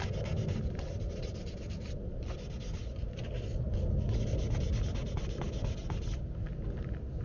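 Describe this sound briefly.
Sandpaper rubbed by hand over a scratch on a car's front bumper: steady, continuous scraping and rubbing as the scratched paint is sanded smooth.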